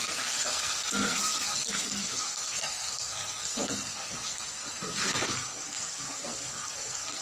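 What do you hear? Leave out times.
Crushed garlic and green chilli frying in hot oil in a kadai: a loud sizzle that dies down steadily as the paste cooks. A few clinks of a steel spatula against the pan come through as it is stirred.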